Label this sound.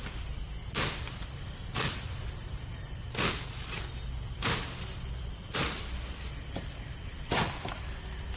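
slasher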